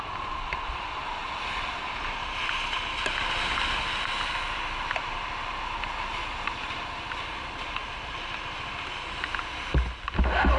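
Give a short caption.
Motorcycle on the move: steady wind and road noise on the microphone.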